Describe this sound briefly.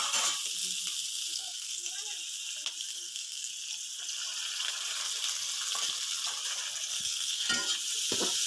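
Sliced onions sizzling as they fry and brown in a wok: a steady hiss, with a metal spatula scraping and knocking against the pan now and then.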